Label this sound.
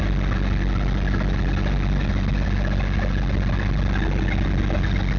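tractor engine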